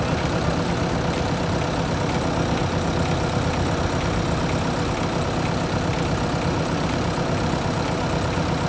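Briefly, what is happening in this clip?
JCB backhoe loader's diesel engine running steadily.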